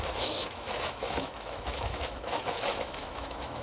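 Plastic bags of yarn skeins rustling and crinkling as they are handled and lifted from a cardboard box, with a louder crinkle about half a second in.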